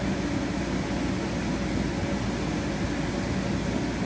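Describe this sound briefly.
The electric blower fan of an inflatable bounce house running steadily: a constant low rushing noise.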